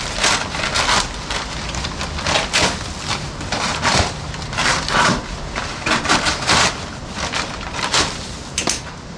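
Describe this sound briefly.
Irregular rustling, scraping and knocks as dry mortar mix is scooped out of its paper bag into a plastic bucket.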